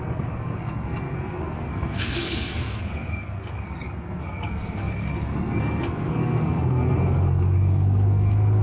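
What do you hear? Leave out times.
Heavy truck's diesel engine heard from inside the cab while driving.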